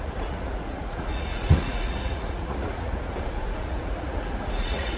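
Passenger coaches rolling slowly past on a departing train, a steady low rumble of the wheels. There is one sharp knock about one and a half seconds in, and two short spells of high hissing wheel squeal, one near the start and one near the end.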